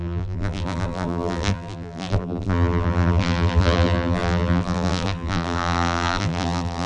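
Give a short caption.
Skateboard wheels rolling over concrete with a steady rumble, broken by repeated sharp clacks of the tail popping and the board landing during flatground tricks.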